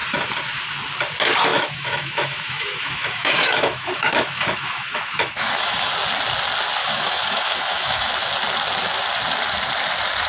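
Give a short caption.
Radish pieces sizzling in oil in a steel kadhai, with a metal spatula stirring them and scraping and clinking against the pan. The frying makes a steady hiss.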